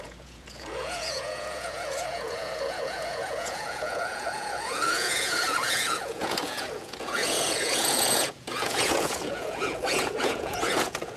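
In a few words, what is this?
RC car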